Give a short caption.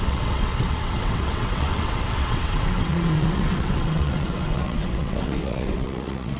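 Riding a motorcycle through city traffic: a steady rumble of engine and road noise, with wind on the microphone and other vehicles passing.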